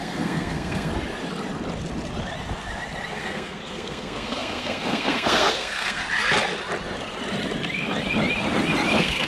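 Battery-powered RC trucks racing on a dirt track, their brushless electric motors whining, with a rising whine near the end. Wind on the microphone runs underneath.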